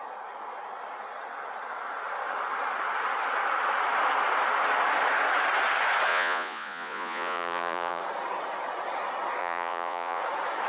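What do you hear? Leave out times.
Road traffic noise of engines and tyres.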